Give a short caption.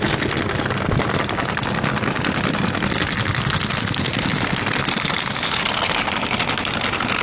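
Electric model train running on the layout's track: a steady, rapid mechanical clatter that swells louder and softer.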